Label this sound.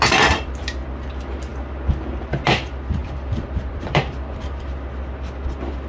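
electric screwdriver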